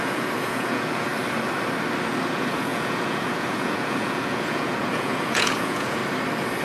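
Bernzomatic handheld propane torch burning with a steady rushing hiss as it heats a fluxed copper pipe fitting that is not yet hot enough to melt the solder. Two brief sharper bursts come through, one at the start and one about five and a half seconds in.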